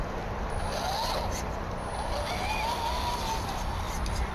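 Electric motor and gears of an RC rock crawler whirring as it creeps up a wooden plank ramp, the whine rising and falling twice with the throttle, over a steady background rush.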